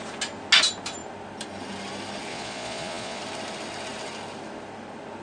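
A few sharp clicks as a bare +5 V wire is touched to the contacts of a VHS deck's brushless DC capstan motor, then the motor spins up and runs with a faint steady whine for about three seconds before it stops.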